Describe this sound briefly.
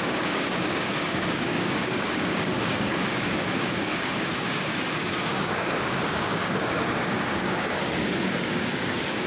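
Heavy rain falling steadily in a thunderstorm, a dense even hiss.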